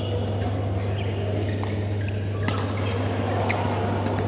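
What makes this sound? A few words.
badminton racket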